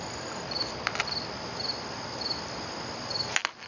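A cricket chirping in the background, a short high chirp repeating about every two-thirds of a second over a steady hiss. A few light clicks sound about a second in, and a sharp click comes near the end, after which the background drops.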